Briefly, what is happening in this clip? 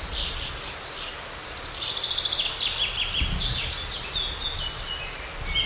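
Many songbirds singing at once, a dense overlapping chorus of quick chirps and trills, over a faint low rumble.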